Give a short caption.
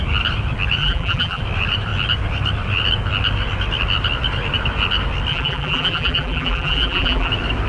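Chorus of frogs calling, a dense pulsing trill over a low rumble.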